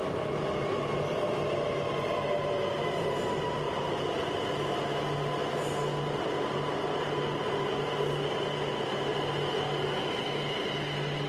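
Electric passenger train pulling into the platform and slowing toward a stop. It makes a steady rumble and hum, with high squealing tones from the wheels and brakes.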